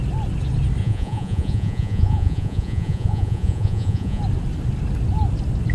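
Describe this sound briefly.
An animal calling in the open.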